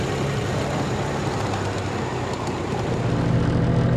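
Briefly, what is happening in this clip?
Engine of a ride-on miniature train running steadily, with wheels on the rails, as it travels along the track.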